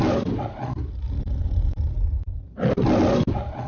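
A man roaring in imitation of the MGM lion: a long roar fading out, then a second loud roar about two and a half seconds in and a shorter growl near the end.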